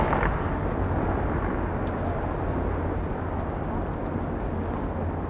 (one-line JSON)
{"title": "Berlin: Vermessungspunkt Friedel- / Pflügerstraße - Klangvermessung Kreuzkölln ::: 19.12.2011 ::: 18:54", "date": "2011-12-19 18:54:00", "latitude": "52.49", "longitude": "13.43", "altitude": "40", "timezone": "Europe/Berlin"}